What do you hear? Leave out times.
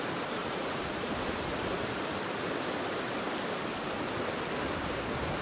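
Low river water rushing steadily over a rocky run of small rapids.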